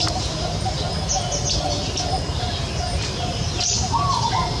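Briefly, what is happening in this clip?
Outdoor ambience of birds chirping: scattered short high chirps and a couple of brief arched calls over a steady low background rumble.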